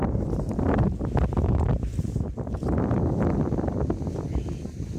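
Wind blowing over the camera microphone, a steady low rumble with uneven gusts.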